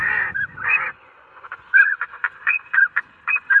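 Ducks calling: a string of short, high notes, several each second, that runs on after a denser burst of calls in the first second.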